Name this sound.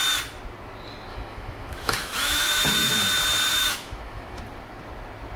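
cordless drill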